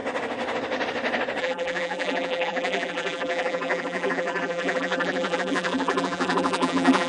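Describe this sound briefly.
Ffestiniog Railway double Fairlie steam locomotive Earl of Merioneth hauling a narrow gauge passenger train on its approach. It grows steadily louder as it draws near.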